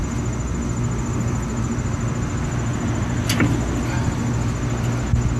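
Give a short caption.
A steady low mechanical hum with a few scattered sharp knocks and clicks as a brisket is handled onto a smoker's cooking grate.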